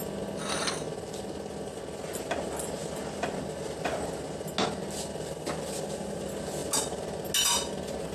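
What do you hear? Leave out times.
Wooden spatula stirring a thick milk-and-cashew mixture in a nonstick pan: irregular soft taps and scrapes against the pan, with a few sharper knocks.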